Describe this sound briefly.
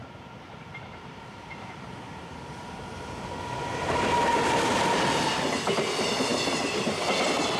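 Electric-locomotive-hauled container freight train approaching and passing close by, its wagon wheels clattering rhythmically over the rail joints.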